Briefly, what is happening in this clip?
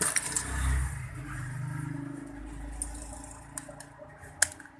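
A small plastic keypad mobile phone (Nokia 220) being handled.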